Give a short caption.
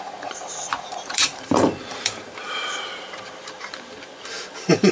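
Sharp, scattered clicks and taps of needle-nose pliers and power leads being handled against a CB amplifier's aluminium case and circuit board, ending in a quick run of taps.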